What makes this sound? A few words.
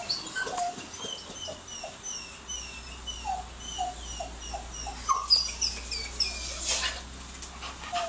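dog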